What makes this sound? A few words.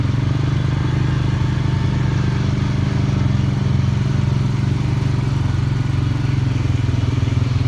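ATV engine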